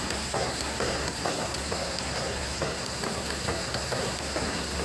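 Jump rope single-unders: the rope and the jumper's feet tap the wooden board in an even rhythm, about two taps a second.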